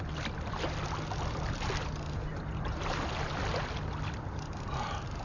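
Water splashing and rushing along a fishing kayak's hull as it moves, over a low steady hum.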